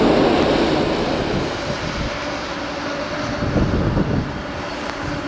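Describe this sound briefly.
Gusty wind buffeting the microphone over jet engine noise.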